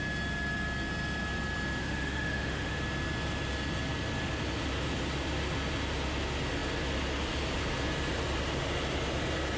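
AS350 Écureuil helicopter in flight: a loud, steady drone of rotor and turbine, with a thin high whine above it that fades partway through.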